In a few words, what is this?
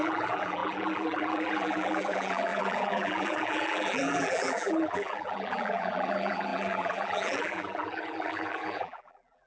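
RC hovercraft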